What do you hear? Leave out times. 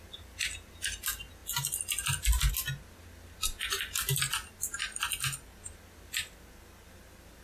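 Typing on a computer keyboard.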